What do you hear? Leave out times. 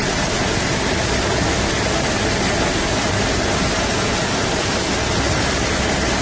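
Steady, loud rushing hiss, even from low to high pitch, with no tone or rhythm in it.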